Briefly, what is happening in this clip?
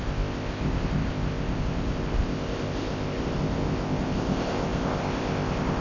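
Ocean surf breaking against rocks, with wind buffeting the microphone.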